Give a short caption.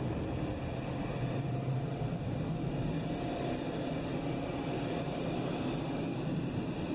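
Laserwash G5 car wash's air dryer blowers running at full blast, a loud, steady roar of air heard from inside the car.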